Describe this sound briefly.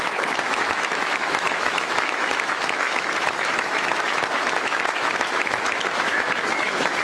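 A roomful of people applauding steadily.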